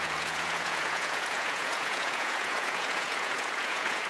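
Audience applauding steadily at the end of a keynote talk.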